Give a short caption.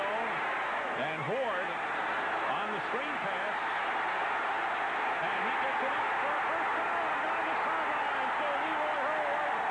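Large football stadium crowd cheering, a steady, dense mass of many voices that holds through the whole play.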